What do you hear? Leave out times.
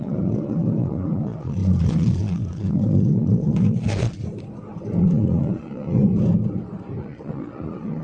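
Rumble of a moving road vehicle with wind noise from riding with the window open, swelling and dipping unevenly.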